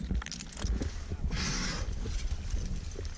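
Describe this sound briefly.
Ice axes and crampons striking and scraping on ice and rock: irregular sharp knocks and scrapes, with bursts of low rumble in between.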